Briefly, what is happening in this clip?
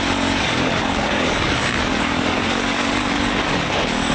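Yamaha YZ450F's single-cylinder four-stroke engine being ridden hard, its pitch rising and falling again and again as the throttle opens and closes.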